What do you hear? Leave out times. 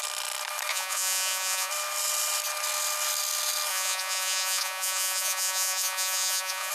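Pencil scratching across paper in quick strokes, with a few sharp taps.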